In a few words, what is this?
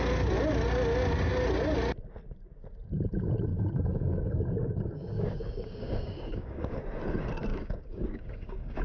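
suction pump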